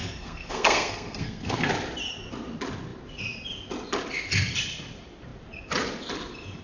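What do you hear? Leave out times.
Squash rally: the ball struck by rackets and hitting the court walls in a quick, irregular run of sharp knocks.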